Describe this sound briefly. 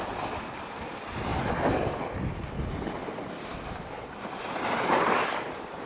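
Skis carving turns on packed, groomed snow.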